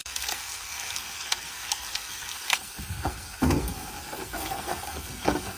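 A steady sizzling hiss, broken by a few dull thuds of footsteps coming down a pop-up camper's metal step, the loudest a little after three and a half seconds in.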